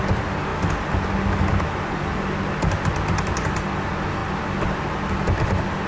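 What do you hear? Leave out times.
Typing on a computer keyboard: irregular runs of keystroke clicks with short pauses between them, over a low steady hum.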